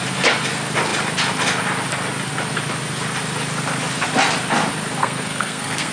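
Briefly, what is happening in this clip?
A steady low machine-like hum that fades slowly, broken by a few sharp knocks.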